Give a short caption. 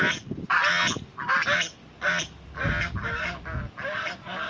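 Domestic geese honking: a couple of softer calls.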